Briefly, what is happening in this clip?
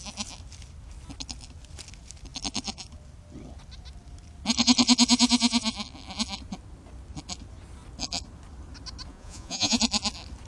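Goats bleating.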